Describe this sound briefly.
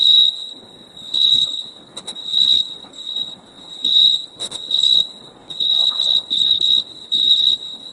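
A cricket chirping.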